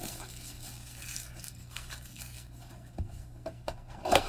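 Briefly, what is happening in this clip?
A cardboard Panini Mosaic basketball card box being opened by hand: wrapping torn and crinkled, with scattered taps and knocks.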